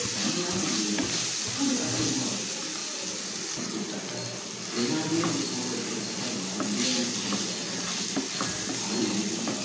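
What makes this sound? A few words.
frying food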